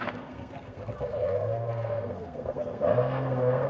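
Rally car engine accelerating on a special stage, its pitch rising, dipping briefly about two and a half seconds in, then rising again and louder near the end.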